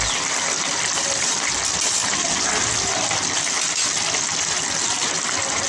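Thick chicken masala curry simmering in a pan on the stove, a steady sizzling hiss with faint bubbling.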